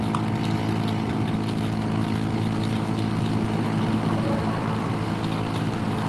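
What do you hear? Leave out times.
Honda Super Cub C125's single-cylinder four-stroke engine running under load at a steady pitch while climbing a steep grade, over a steady rushing noise of wind and road.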